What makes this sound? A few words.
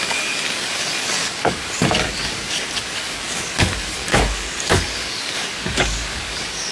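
rain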